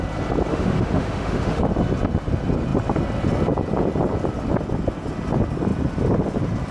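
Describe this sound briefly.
The diesel engine of a 1979 International 3588 2+2 four-wheel-drive tractor running steadily.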